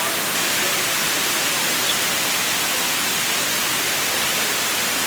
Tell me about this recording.
Sounds from the artificial waterfall on Paley Park, a small pocket park designed by Robert Zion (1967).